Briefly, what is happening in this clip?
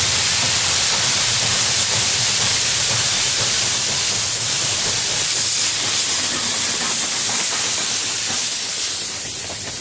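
Steam locomotive No. 40, a 2-6-2, blowing its whistle for the grade crossing: long, long, short, long.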